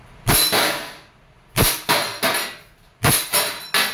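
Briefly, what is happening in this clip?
WE M92 gas blowback airsoft pistol firing on green gas.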